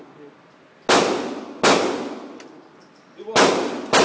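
Four loud gunshots in two pairs, each echoing and fading off in the hard-walled indoor firing range.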